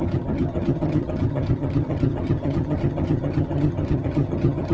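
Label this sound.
boat engine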